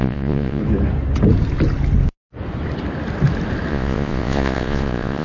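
Wind on the microphone and water against the hull of a fishing boat, with a single knock about a second in. The sound drops out completely for a moment about two seconds in.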